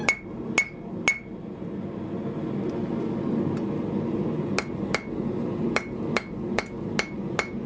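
Hand hammer striking a red-hot steel knife guard on the anvil horn, about two blows a second, each with a short ring. The blows pause about 1.1 seconds in and start again about 4.5 seconds in.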